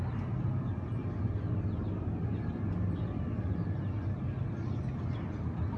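Boat engines running steadily, heard as a continuous low rumble.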